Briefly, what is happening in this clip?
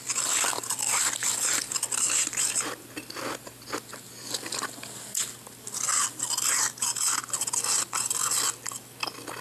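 A person chewing mouthfuls of soft blended ice pressed into small chunks.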